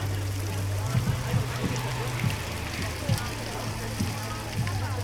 Odonien, Hornstr., Köln - water sculpture, concert
Odonien, a self organized art space, Köln, metal sculpture fountain, one man concert in the background
(Sony PCM D50, Primo EM172)
20 August, 20:00